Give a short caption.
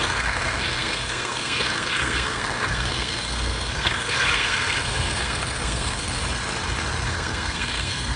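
Acetylene torch flame hissing steadily while it heats a copper tube joint for silver soldering, with a few brief clicks along the way.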